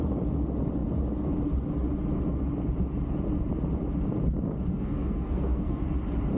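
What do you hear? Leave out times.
Steady wind rushing over the microphone of a camera riding on a racing bicycle at speed.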